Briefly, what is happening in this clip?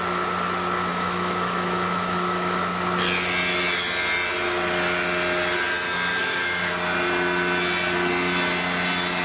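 Raimondi Bulldog bullnose machine's belt-driven 1-1/2 hp motor running steadily.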